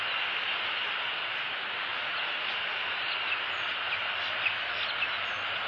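Steady outdoor hiss with a few faint, short high chirps about three and a half to five and a half seconds in.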